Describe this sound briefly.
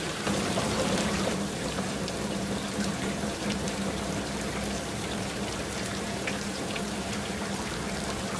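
Heavy rain falling: a steady rushing wash of water, dotted with many small drop ticks.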